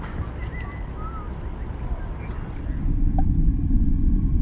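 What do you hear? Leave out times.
Open-air ambience with wind noise and a few faint short whistles.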